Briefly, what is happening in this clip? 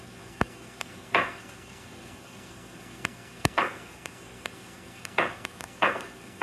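Bacon being cut up and fried in a frying pan on a gas stove.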